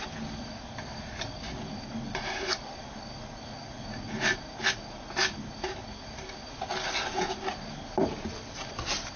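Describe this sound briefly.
Wooden spatula (hera) scraping and tapping as sabiji lacquer paste is worked. Irregular short scrapes and sharp clicks come as the spatula is drawn across the mixing board and the corners of the lacquered box.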